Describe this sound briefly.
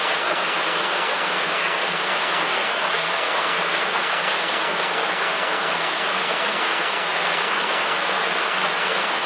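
Water rushing steadily through a sewer, an even, unbroken rushing noise with no change in level.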